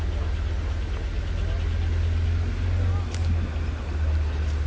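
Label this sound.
tank engine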